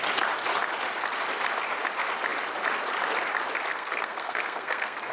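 Audience applauding: a dense mass of hand claps that starts abruptly and dies down near the end.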